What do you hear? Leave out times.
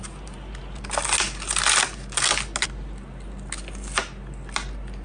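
Clear stamp sheet crinkling as stamps are peeled off its plastic backing.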